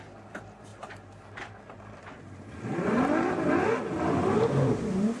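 Motorboat engine revving hard, its pitch rising and falling several times for about two and a half seconds from about three seconds in. A few sharp clicks come before it.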